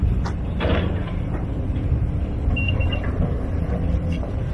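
Driver's door of a Nissan e-Power hatchback being unlatched and opened: a few short clicks over a low, steady background rumble. A brief high double tone sounds about three seconds in.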